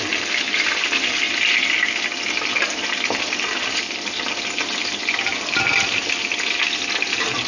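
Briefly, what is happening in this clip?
Batter-coated chicken pieces deep-frying in a metal kadai, the oil sizzling and crackling steadily now that the pieces are browned and done. A few short knocks of a metal slotted spatula come as pieces are lifted out of the oil.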